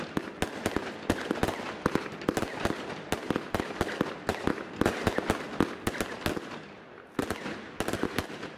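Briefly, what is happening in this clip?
Fireworks display.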